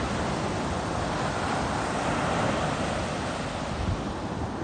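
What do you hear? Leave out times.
Ocean surf breaking and washing up a sandy beach.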